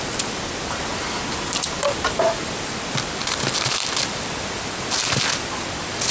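Eurasian jay pecking and tugging at a sandwich in a plastic bag, the plastic crinkling and rustling in short irregular bursts of clicks.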